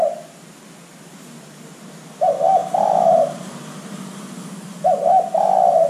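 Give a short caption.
A spotted dove cooing.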